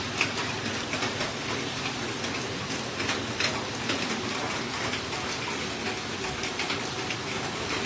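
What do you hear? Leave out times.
Fat dripping from a whole pig roasting on a spit, crackling and popping on glowing charcoal: a steady patter of many small pops.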